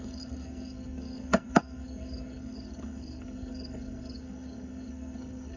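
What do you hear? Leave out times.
A steady low hum throughout.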